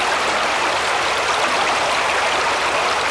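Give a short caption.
Shallow woodland stream running over stones, a steady rushing and babbling of water.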